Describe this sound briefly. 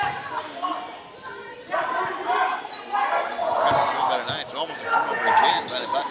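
Basketball bouncing repeatedly on a hardwood gym floor as players dribble, with voices in the echoing gym.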